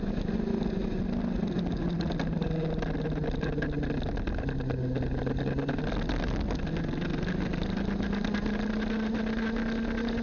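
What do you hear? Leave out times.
IAME X30 125cc two-stroke kart engine heard from onboard at racing speed.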